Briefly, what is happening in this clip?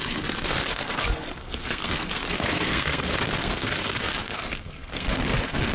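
Plastic bags and packaging rustling and crinkling as goods are grabbed and piled up, a dense continuous crackle with a few heavier thumps.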